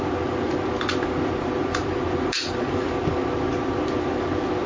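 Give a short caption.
Small metal parts of a Tokyo Marui Hi-Capa airsoft pistol frame clicking and tapping as they are handled and fitted.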